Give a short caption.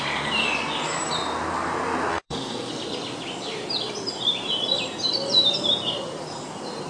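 Wild birds chirping and trilling in woodland over a steady background rush, the background changing abruptly a few times.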